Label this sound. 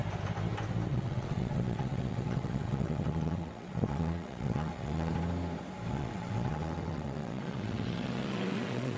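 engine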